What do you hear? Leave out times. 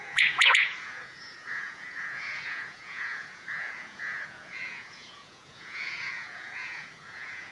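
Caged quail calling.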